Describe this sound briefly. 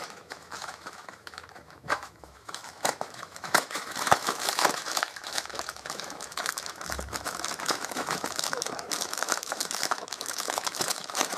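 Rabbit gnawing and crunching a dry treat held in a hand, close up.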